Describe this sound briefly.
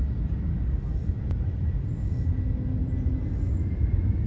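Boeing 717-200's two rear-mounted Rolls-Royce BR715 turbofans spooling up for the takeoff roll: a steady low rumble heard from a distance.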